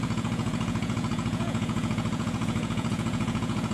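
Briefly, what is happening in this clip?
Engine of a small tracked rice carrier running with a fast, even chugging as it crawls through a flooded, muddy ditch loaded with sacks of rice.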